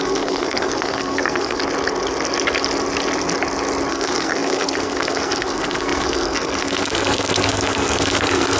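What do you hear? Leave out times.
Hot oil sizzling and crackling around chicken pieces coated in crushed potato chips as they deep-fry, over a steady low hum.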